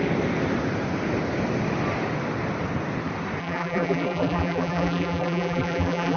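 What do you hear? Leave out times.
Ocean surf breaking on a sandy beach, a steady rush that slowly swells and eases, with wind buffeting the microphone.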